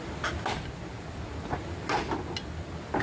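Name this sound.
wood handling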